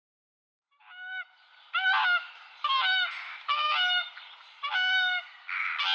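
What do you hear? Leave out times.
Swan honking.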